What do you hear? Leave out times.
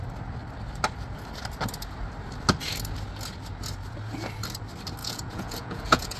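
Irregular metallic clicks and clinks of a hand ratchet and socket taking 10 mm nuts off behind the plastic wheel-well splash guard.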